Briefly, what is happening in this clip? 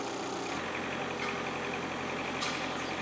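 Kramer compact wheel loader's diesel engine running as it drives and raises its loader arm with a loaded pallet box, its pitch shifting several times as the engine speed changes.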